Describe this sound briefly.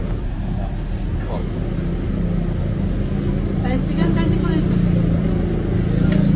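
A bus engine running close by.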